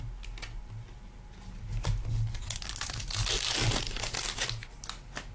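Hands handling hockey trading cards, with crinkly plastic rustling and a louder burst of crinkling about three to three and a half seconds in.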